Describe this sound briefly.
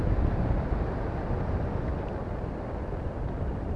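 Wind buffeting the microphone of a camera hanging from a high-altitude balloon's payload train: a steady low noise that rises and falls a little.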